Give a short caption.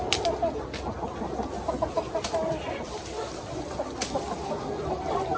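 A flock of young Minh Du chickens clucking and chattering continuously, with a few sharp clicks scattered through.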